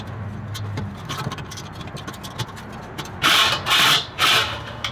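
Light metal clicks and taps, then three short, loud scrapes of the metal ash-catcher base ring being forced and twisted into place against the Weber kettle's leg sockets.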